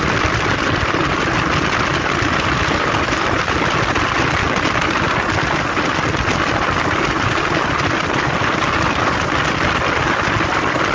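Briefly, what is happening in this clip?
Motorboat under way at speed: a dense, steady rush of engine, water against the hull and wind.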